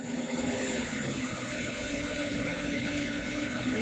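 Electric meat slicer's motor running with a steady hum, starting abruptly.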